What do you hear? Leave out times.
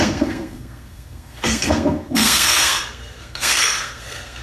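Loaded barbell clean.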